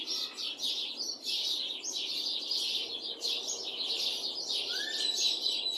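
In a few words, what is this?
birds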